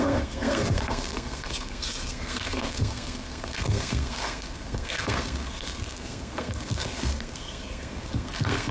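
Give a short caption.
Silicone spatula folding meringue into cake batter in a glass bowl: soft squishing of the foam, with scrapes and light knocks of the spatula against the glass at irregular intervals.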